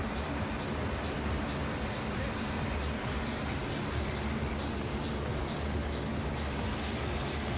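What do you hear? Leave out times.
Single-engine turboprop jump plane running steadily close by, a loud, even engine and propeller noise with a low hum underneath.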